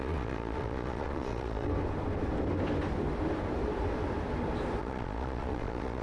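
Wenhu line automated rubber-tyred metro train running steadily: an even low rumble of tyres and running gear with a faint hum and a few small clicks.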